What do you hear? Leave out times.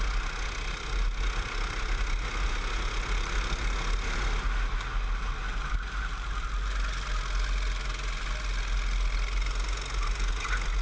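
Racing go-kart engine running steadily under way, heard from a camera mounted on the kart, with a heavy low rumble of wind and chassis vibration on the microphone.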